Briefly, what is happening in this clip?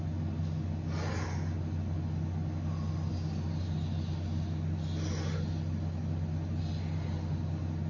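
Steady low mechanical hum, even and unchanging, with a few brief soft swishes now and then.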